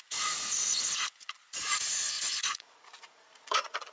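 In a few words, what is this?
power tools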